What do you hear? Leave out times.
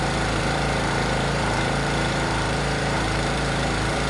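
The 7-horsepower single-cylinder engine of a Swisher 22-ton log splitter running steadily, with slight shifts in its note now and then.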